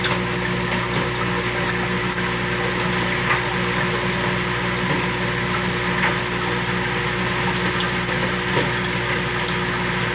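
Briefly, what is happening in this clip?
Saltwater aquarium circulation pump running with a steady hum under a constant rush of moving water, with faint scattered ticks.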